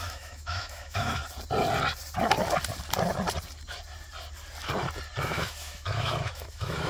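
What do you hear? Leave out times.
Vizsla panting hard while tugging on a toy.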